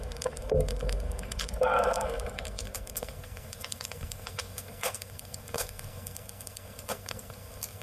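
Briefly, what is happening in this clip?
Small wood fire crackling, with irregular sharp pops and snaps scattered throughout.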